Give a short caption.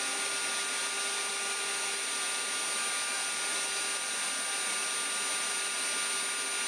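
CNC router spindle running steadily with a high whine while its bit cuts pockets into a bark-covered log.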